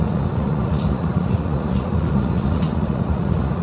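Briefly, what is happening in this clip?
Seattle streetcar running between stops, heard from inside the car: a steady low rumble of wheels on rail with a constant thin high whine and an occasional sharp click.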